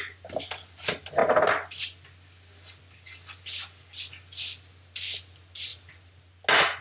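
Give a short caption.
Drawing pencils being handled on a drawing desk: scattered clicks and taps.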